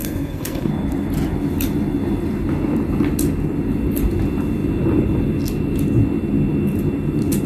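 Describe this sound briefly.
Scattered small clicks and light knocks of vegetables and utensils being handled, over a low steady hum.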